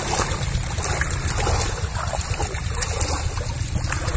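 Steady low wind rumble on the microphone over faint moving water, with a few light ticks.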